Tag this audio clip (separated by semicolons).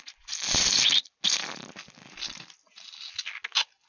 blood; flesh; gore; Squelch; Squelching; tear